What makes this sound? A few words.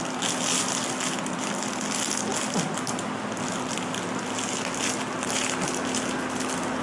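cloth book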